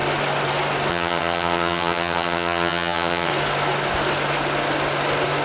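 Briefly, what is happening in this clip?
A small machine running steadily, an even mechanical whir over a constant low hum.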